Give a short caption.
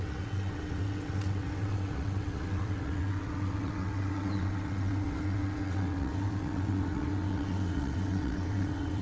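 A steady low mechanical hum, an engine or motor running constantly.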